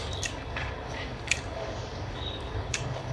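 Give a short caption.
Close-up eating sounds: chewing and the wet squish of fingers mixing rice and chicken curry on a steel plate, with a few sharp clicks. A steady low rumble runs underneath.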